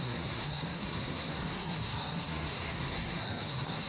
水上巷, 南投桃米里, Taiwan - Early morning
Early morning, Bird sounds, Insect sounds
Zoom H2n MS+XY